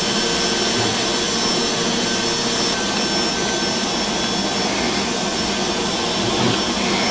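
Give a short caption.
A steady rushing hum of background machinery.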